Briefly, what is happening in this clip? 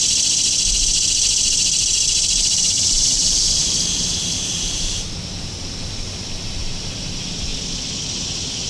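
Insect chorus.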